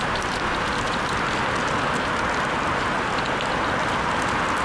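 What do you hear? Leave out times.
Steady outdoor background noise with no distinct event, broken only by a few faint ticks.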